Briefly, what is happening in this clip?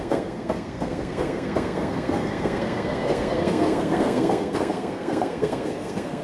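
Passenger train passing along the line.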